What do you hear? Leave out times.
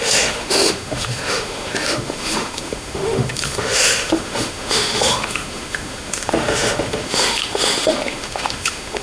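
Close-miked chewing and crunching of fried tilapia: irregular wet mouth clicks and smacks with crisp crunches.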